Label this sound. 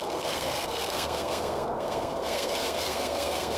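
hand scraping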